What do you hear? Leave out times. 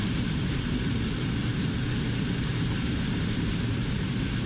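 Jeep TJ heater blower motor and squirrel-cage fan switched on and off several times, each time a loud steady whirr of moving air.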